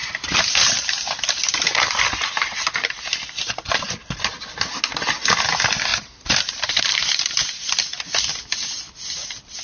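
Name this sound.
paper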